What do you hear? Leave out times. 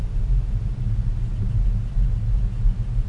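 Ford Focus ST's turbocharged four-cylinder engine running at low revs, heard from inside the cabin as a low, steady rumble.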